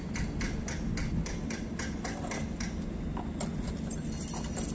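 Quick, even metallic taps, about three a second, like a hammer striking metal lashing gear, over a steady low machinery hum. The tapping stops about three seconds in, followed by one sharper click and a few scattered ticks.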